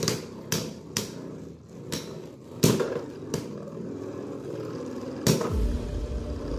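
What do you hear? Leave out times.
Two Beyblade Burst tops, Brave Valkyrie Evolution 2A and Samurai Pegasis W105R2F, spinning in a plastic stadium with a steady whir and repeated sharp plastic-and-metal clacks as they collide.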